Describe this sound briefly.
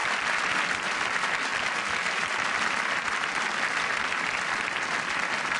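A large hall audience applauding steadily.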